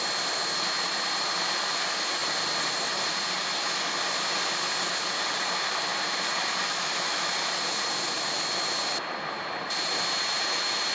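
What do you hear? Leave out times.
Jet car's turbine engine running steadily with flame blasting from the exhaust: a continuous loud roar with a steady high whine over it.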